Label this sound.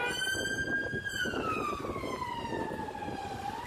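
police siren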